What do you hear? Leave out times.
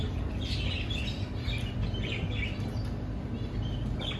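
Pet birds chirping and calling, a scatter of short, high chirps through the whole stretch, over a low steady hum.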